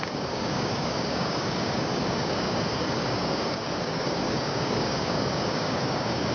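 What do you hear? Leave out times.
Fast-flowing stream water rushing steadily.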